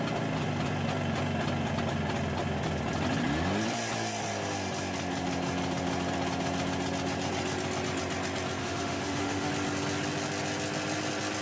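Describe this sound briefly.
1983 Jawa 634's 350 cc two-stroke twin engine running on the stand. Its revs die away slowly after a throttle blip.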